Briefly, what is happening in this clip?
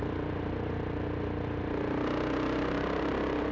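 Motorcycle engine running under way in city traffic.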